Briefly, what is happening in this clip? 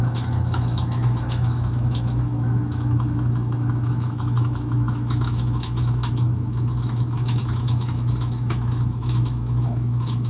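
Typing on a computer keyboard, keys clicking in quick irregular runs with short pauses, over a steady low hum.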